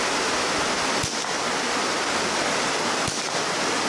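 Two single shots from a Ruger 10/22 .22 LR semi-automatic rifle, about two seconds apart, each a short sharp report, over a steady rushing hiss of rain.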